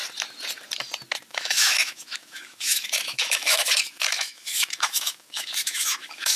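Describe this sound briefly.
Plastic Raspberry Pi case being handled and snapped together.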